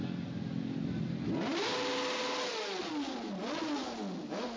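Sportbike engine idling, then revved hard about one and a half seconds in: the pitch climbs steeply, holds high for about half a second and falls away, followed by two shorter throttle blips before it settles back down.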